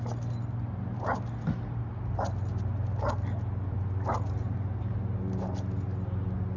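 Dog barking: a series of short barks, about one a second, over a steady low hum.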